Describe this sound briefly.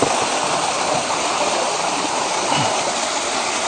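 A waterfall's steady rush of falling water.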